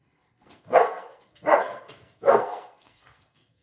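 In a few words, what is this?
dog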